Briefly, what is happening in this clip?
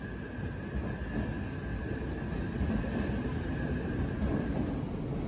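Odakyu 50000 series VSE Romancecar electric train pulling out and passing close by. Its running rumble grows louder as it picks up speed.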